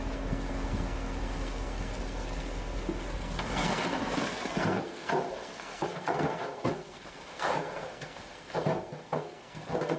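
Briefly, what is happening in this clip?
Dump truck engine running steadily while its tipper bed lifts.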